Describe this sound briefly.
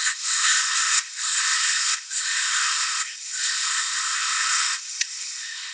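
A spindle gouge cutting the stem of a wooden spinning top as it turns on a lathe.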